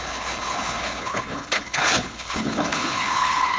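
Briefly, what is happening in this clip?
Traxxas X-Maxx 8S electric RC monster truck with a 4985 1650kv brushless motor driving up an asphalt street toward the microphone.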